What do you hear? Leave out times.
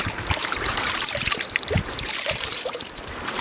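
Wet cloth being dunked, swished and wrung out in shallow water: splashing.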